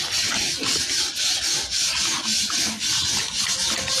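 Rottweiler puppy panting, a steady run of breathy rasps that swell and fade about twice a second.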